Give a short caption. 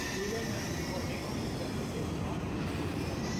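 Thalys PBA high-speed trainset arriving at a platform and rolling slowly past.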